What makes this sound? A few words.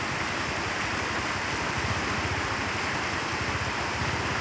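wind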